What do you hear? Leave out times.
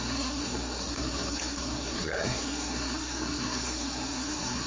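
Small electric airbrush compressor running with a steady hum and a faint regular pulsing.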